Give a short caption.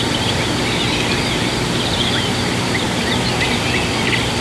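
Scattered short, high bird chirps and calls over a steady background hiss with a faint low hum.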